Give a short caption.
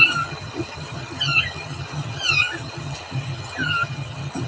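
Newborn kitten mewing: a string of about six short, high, squeaky mews, several falling in pitch.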